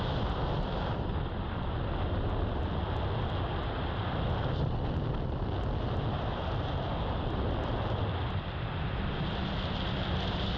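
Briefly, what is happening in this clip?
Loud, steady rush of freefall wind battering the microphone during a tandem skydive.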